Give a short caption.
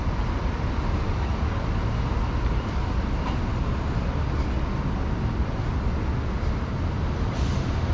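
City street traffic: a steady low rumble of passing motor vehicles.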